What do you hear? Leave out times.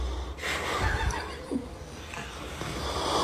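A person in bed snoring.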